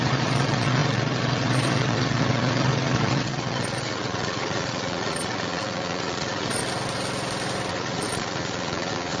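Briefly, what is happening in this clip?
Arc welding on a steel frame: a steady crackling arc over the even running hum of a machine.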